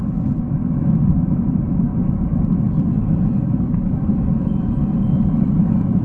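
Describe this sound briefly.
Steady wind buffeting and road rumble on a bike-mounted camera's microphone while riding a road bike, with a few faint ticks.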